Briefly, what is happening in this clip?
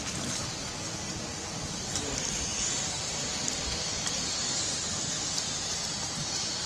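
Small wood fire burning, a steady hiss with scattered crackles and pops.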